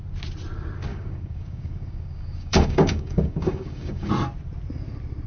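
Coils of electrical cable being handled and shifted: a sharp knock about three seconds in, followed by a few smaller knocks and rustles.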